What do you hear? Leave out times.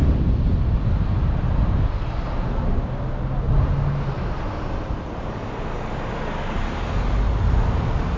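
Wind noise on an outside-mounted camera's microphone, mixed with tyre and road noise from a car driving along town streets.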